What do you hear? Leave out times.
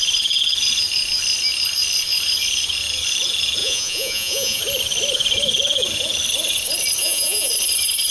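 Crickets and other night insects chirping in steady repeating patterns.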